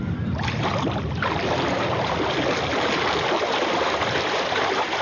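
Close, loud rushing and splashing of river water, swelling about a second in and cutting off abruptly at the end, with a low rumble under it at first.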